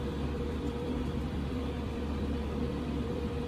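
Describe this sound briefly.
New Holland T5060 tractor's diesel engine running steadily under the cab, with a low drone and a thin steady whine above it.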